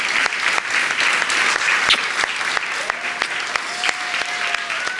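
Theatre audience applauding, the clapping slowly thinning and growing quieter.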